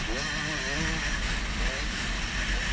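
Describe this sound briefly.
Motocross dirt bike engine under hard riding, its pitch repeatedly climbing as it revs up through the gears and dropping back off the throttle, with a constant low rumble of wind buffeting the bike-mounted microphone.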